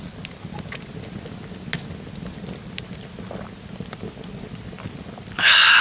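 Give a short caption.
A man chugging a can of beer.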